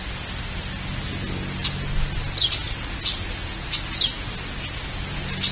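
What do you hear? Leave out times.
Small birds chirping over and over, short high chirps scattered throughout, over a steady low hum.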